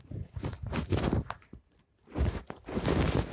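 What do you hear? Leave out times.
Handling noise from a phone being moved about by hand: uneven bursts of rustling with sharp knocks and clicks, broken by short silent gaps.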